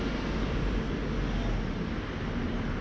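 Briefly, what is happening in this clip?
Car driving through city traffic: a steady low rumble of engine and road noise.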